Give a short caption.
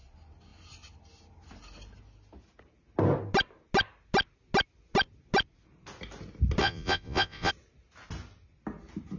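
Sharp wooden knocks and taps as small wooden dowel legs and turned lamp parts are handled on a workbench.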